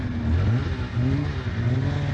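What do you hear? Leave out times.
The twin-cylinder two-stroke engine of a 2004 Polaris RMK 800 Vertical Edge snowmobile, running under load as the sled rides over snow. Its pitch rises sharply and drops back several times as the throttle is worked.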